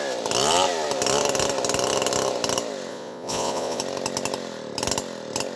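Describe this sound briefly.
Stihl MS 070 two-stroke chainsaw cutting through a kapok log. The engine comes in suddenly at full throttle, and its pitch sags and recovers again and again as the chain loads up in the wood and frees.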